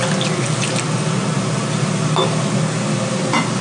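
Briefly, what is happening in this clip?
Metal utensils and dishes clinking and knocking at a food stall.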